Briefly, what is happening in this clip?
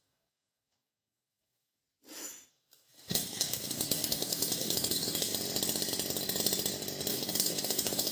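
Sun-Max 52cc two-stroke brush cutter engine pull-started.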